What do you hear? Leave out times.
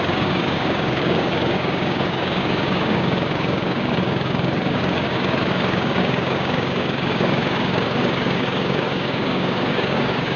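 Belt-driven corn sheller running steadily while ears of corn are fed through it: a loud, dense, unbroken machine noise.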